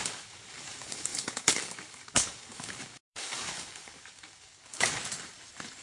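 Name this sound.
knocking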